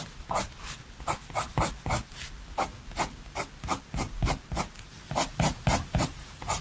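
Faber-Castell Polychromos coloured pencil scratching over paper in quick, short hatching strokes, about three a second, faint and even.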